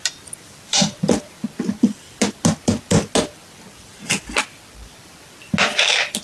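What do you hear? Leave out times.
Glitter slime being squeezed, stretched and kneaded by hand, making irregular sticky clicks, crackles and squelchy pops, with short quiet gaps between handfuls.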